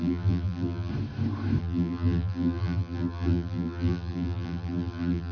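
Vintage Candy 133 front-loading washing machine tumbling wet laundry during its fabric-softener rinse: a steady low motor hum that swells and eases in a regular rhythm as the drum turns.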